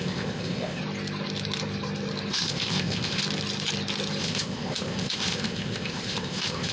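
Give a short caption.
Paper and packing tape crinkling and crackling in short, irregular rustles as the wrapping is peeled and torn by hand, over a steady low hum.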